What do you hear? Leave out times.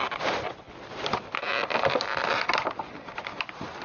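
Trading-card box packaging being handled: irregular rustling with scattered small clicks and taps as contents are pulled out.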